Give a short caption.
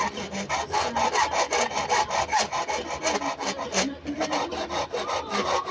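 Hand file rasping in quick back-and-forth strokes on a jungle bolo at its wooden handle, shaping the handle fitting.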